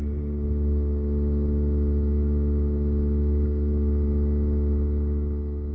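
Boat's outboard motor running at a steady high speed, its drone level and unchanging, with a hiss of water spray along the hull; it fades out near the end.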